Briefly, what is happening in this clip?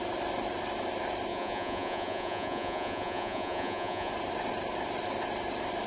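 Air compressor running steadily with an even hum and hiss, supplying air to a paint spray gun.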